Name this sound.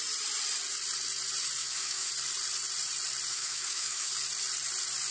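angle grinder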